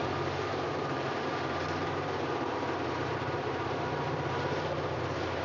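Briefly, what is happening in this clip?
Diesel-hauled freight train crossing a steel trestle: a steady drone of locomotive engines over the running noise of the freight cars.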